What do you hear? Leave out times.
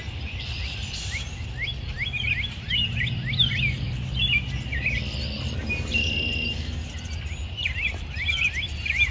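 Birds calling: many quick short chirps.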